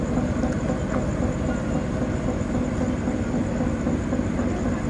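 Ship's engine running, a steady low drone with a constant hum.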